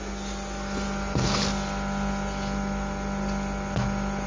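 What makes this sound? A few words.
subwoofer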